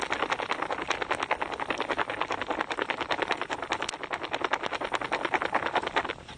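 Foil-lined backpacking dessert pouch crinkling in quick, even strokes as the creme brulee filling mix is beaten briskly with cold water, stopping abruptly near the end. A few campfire crackles go on after it.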